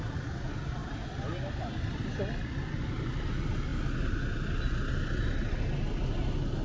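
A Ford Transit minibus engine running steadily as the van pulls up and idles close by, over city traffic noise, with a low rumble throughout.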